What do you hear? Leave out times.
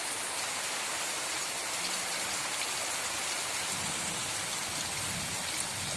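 Heavy rain falling on bare wet soil: a steady, dense hiss of drops.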